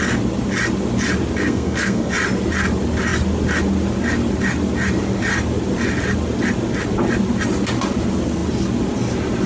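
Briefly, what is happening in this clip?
Edwin Jagger DE89 double-edge safety razor cutting stubble through lather in short strokes.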